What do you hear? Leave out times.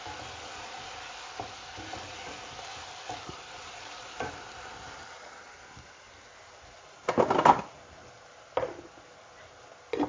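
Chicken pieces frying and sizzling in a nonstick pan as they are stirred, with light scrapes and taps of the spatula.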